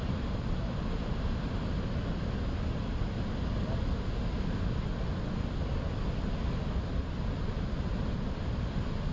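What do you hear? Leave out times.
Steady roar of Niagara Falls and its churning river, with wind buffeting the microphone in low gusty rumbles.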